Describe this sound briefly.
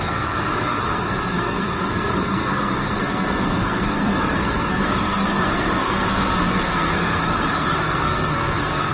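The stock outrunner-driven 90mm electric ducted fan of a Freewing T-45 Goshawk foam RC jet, running loud and steady in flight, heard from inside the cockpit.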